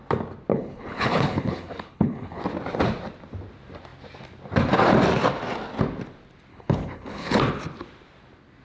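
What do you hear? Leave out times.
A cardboard shipping box being opened by hand: packing tape is picked at and slit, and cardboard flaps rustle and scrape. The box is handled with irregular clicks and knocks and a low thump, and an inner cardboard box is lifted out.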